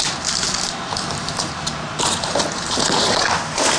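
Foil-wrapped trading-card packs crinkling and rustling as they are lifted out of a cardboard box and stacked, with a few sharper crinkles, the loudest near the end.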